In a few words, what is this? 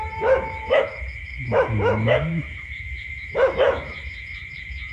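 animal calls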